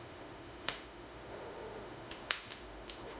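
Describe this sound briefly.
Thin aluminium ring being cut and peeled off a cast cylinder: scattered sharp snips and crinkling clicks of the metal strip.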